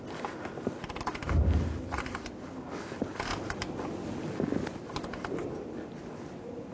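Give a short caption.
Scattered light clicks, taps and rattles of hand tools and parts being handled in a pickup truck's engine bay.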